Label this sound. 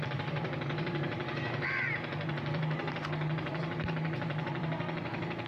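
bird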